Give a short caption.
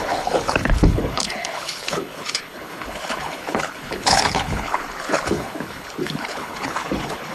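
Scattered clicks and knocks of fishing tackle being handled on a bass boat's deck, from pliers, rod and lure.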